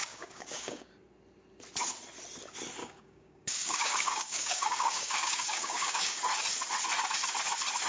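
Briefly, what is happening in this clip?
Compressed air hissing from a rubber-tipped air blow gun fed by an air compressor. It comes in a series of short blasts.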